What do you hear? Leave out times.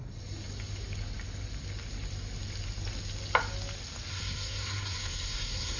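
A wooden spoon stirs kubbeh in a pot of yogurt with a few light knocks.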